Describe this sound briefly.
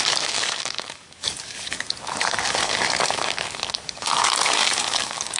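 Foam-bead slime (floam) being squeezed and stretched by hand, crackling and crunching densely as the beads pop and rub.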